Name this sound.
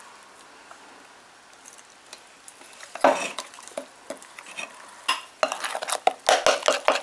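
spoon stirring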